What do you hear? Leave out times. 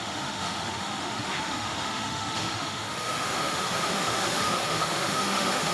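Dafeng self-propelled corn harvester running while it cuts and picks standing maize: steady engine and machinery noise with a steady high whine.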